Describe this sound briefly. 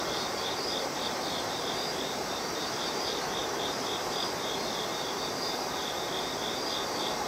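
Insects chirping outdoors in a steady rhythm of short, high-pitched pulses.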